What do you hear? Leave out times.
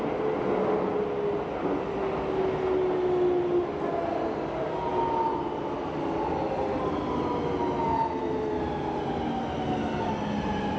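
Keikyu 1000 series (set 1033) traction inverter and motors whining in several tones that glide steadily downward as the train slows under braking, settling into steady tones at low speed.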